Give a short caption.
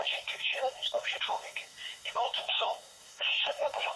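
Speech only: a person talking continuously in short phrases, the voice thin and narrow-sounding as over a telephone line.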